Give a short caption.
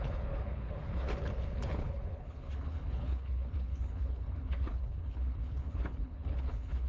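Steady wind rumble on the microphone of a camera riding on a moving bicycle.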